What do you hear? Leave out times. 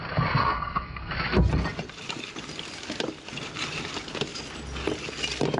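Old brick wall being pulled down by hand.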